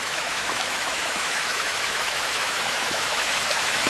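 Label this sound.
water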